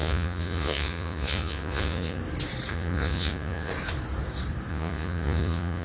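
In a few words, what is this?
cricket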